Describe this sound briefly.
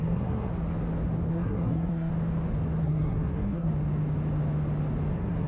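Sport motorcycle engine heard from on board while riding: the engine note rises as the bike pulls away, holds fairly steady while cruising.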